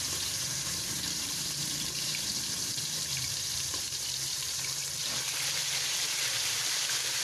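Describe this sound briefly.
Mamsa (trevally) fish pieces sizzling as they deep-fry in hot oil in a steel wok.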